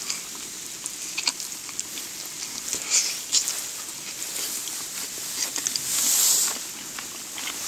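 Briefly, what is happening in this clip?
A person chewing crisp fried bacon.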